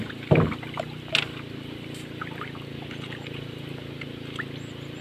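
A boat engine running steadily. A few short knocks in the first second and a half.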